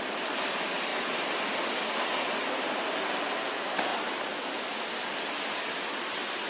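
Thunderstorm downpour: rain falling in a steady, even hiss.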